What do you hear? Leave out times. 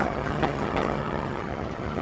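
A steam locomotive working hard past at close range.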